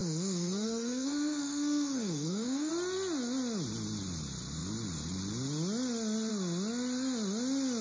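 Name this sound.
die grinder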